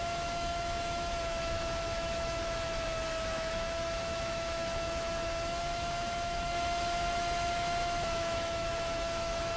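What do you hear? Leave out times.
Onboard recording of a small brushless motor and propeller (Emax RS2205) on an FPV flying wing in flight.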